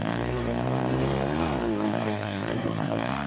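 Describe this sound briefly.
Dirt bikes lapping a grasstrack circuit, their engines revving up and dropping back over and over as they accelerate and shift.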